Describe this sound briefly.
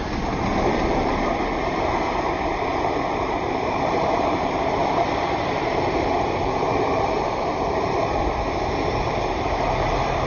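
Steam locomotive Scots Guardsman, an LMS Royal Scot class 4-6-0, passing slowly with a train of coaches.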